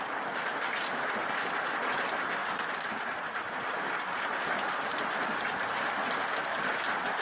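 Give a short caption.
Large hailstones pelting the ground, deck and garden in a loud, dense, unbroken clatter of countless small impacts.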